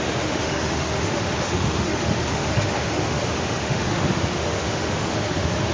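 Water rushing out through the open spillway gates of a large concrete dam and pouring into the spray-filled basin below. The sound is a steady, even rushing with no breaks.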